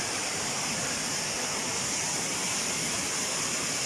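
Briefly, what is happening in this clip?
Steady rush of flowing water from a forest stream.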